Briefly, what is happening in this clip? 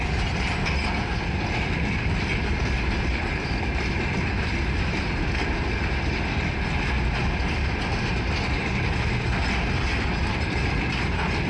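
Railway tank wagons of an ammonia train rolling past: a steady rumble of wheels on the rails, with occasional clicks as the wheels cross rail joints.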